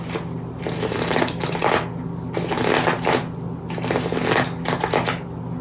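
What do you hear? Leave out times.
A deck of tarot cards being shuffled by hand.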